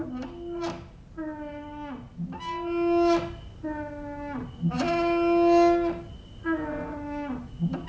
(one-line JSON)
{"title": "Mladinska, Maribor, Slovenia - late night creaky lullaby for cricket/11/part 2", "date": "2012-08-19 00:08:00", "description": "cricket outside, exercising creaking with wooden doors inside", "latitude": "46.56", "longitude": "15.65", "altitude": "285", "timezone": "Europe/Ljubljana"}